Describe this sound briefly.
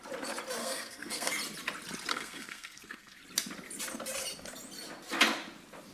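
Wet flat mop being squeezed in a mop bucket's wringer press: plastic clicks and knocks from the press, with water wrung out and splashing into the bucket.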